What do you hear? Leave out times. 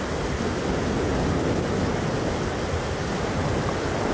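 Thunderstorm ambience.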